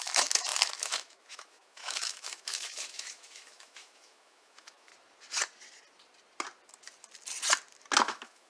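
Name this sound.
plastic wrapper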